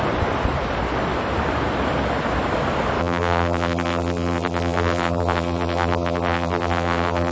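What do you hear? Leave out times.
Mountain stream rushing steadily over rocks, an even hiss.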